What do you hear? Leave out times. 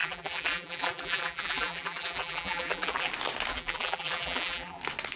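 Clear plastic wrapping and small plastic bags of diamond-painting resin drills crinkling continuously as they are unwrapped and handled.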